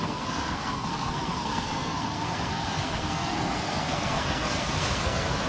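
Wind buffeting the camera microphone: a steady rumble under a rushing hiss, growing slightly louder toward the end.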